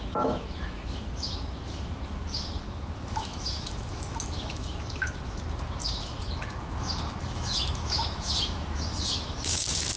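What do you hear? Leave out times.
Potato patties (aloo tikki) shallow-frying in hot oil in a pan.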